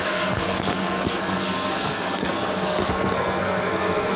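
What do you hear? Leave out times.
A mass of day-old chicks cheeping all at once, many overlapping high peeps, over a steady low hum.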